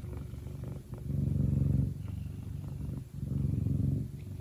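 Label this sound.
cat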